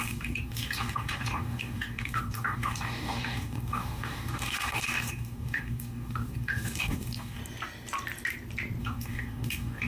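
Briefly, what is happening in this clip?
Bathwater in a tub dripping and splashing lightly as a hand moves through it: scattered small drips and plops over a faint steady low hum.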